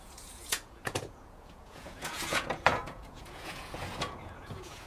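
Handsaws and workshop tools being handled and set down on an MDF sheet: a few sharp clicks about half a second in, then a scraping, rattling stretch that ends in a loud clack, followed by a few softer knocks.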